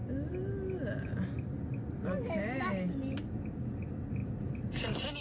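Car cabin with steady low road and engine rumble and the turn-signal indicator ticking evenly, about two to three ticks a second, as the car signals to leave a roundabout. Faint voices come in briefly about half a second in and again about two and a half seconds in.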